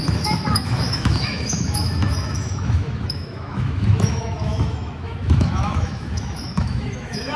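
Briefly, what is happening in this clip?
Basketball being dribbled on a hardwood gym floor during play, with repeated bounces, over the overlapping voices of players and spectators echoing in the hall.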